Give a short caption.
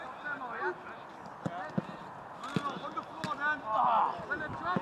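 Footballs being kicked with sharp thuds several times.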